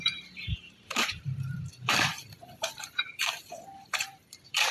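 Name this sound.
knocking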